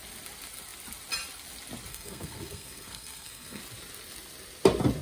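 Sliced onions sizzling in a frying pan on a gas stove as they are sautéed and stirred with a spatula. A sharp knock near the end, the loudest moment, with a fainter click earlier.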